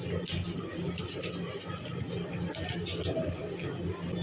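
Light ticks and rustles of a Maggi masala sachet being shaken over a pot of noodle soup, over a faint steady hiss, with one sharper tick about half a second in.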